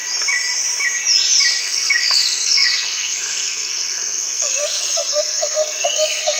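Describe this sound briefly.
Forest ambience of birds and insects: a steady high insect drone with many bird calls over it, including trains of short repeated notes and falling whistles.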